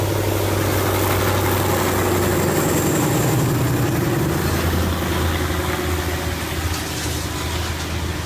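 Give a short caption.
TCDD DE 24000-class diesel-electric locomotive working hard as it pulls a heavy freight train away uphill.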